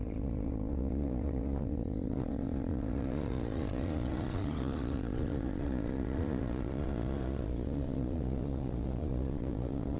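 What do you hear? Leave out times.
Suzuki DR-Z400 supermoto's single-cylinder four-stroke engine under way, heard from the rider's own bike.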